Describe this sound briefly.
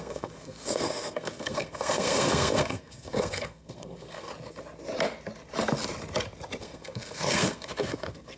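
Clear plastic toy packaging being opened by hand: irregular crinkling, tearing and scraping of the plastic box and tray, with scattered sharp clicks.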